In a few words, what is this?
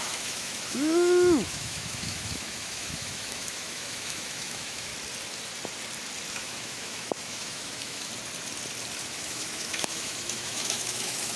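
rain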